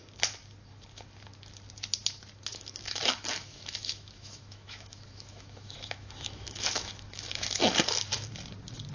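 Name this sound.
plastic wrap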